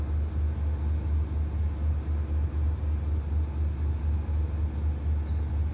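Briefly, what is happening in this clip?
Diesel engine of a stationary passenger train running steadily at idle: a constant low, pulsing hum.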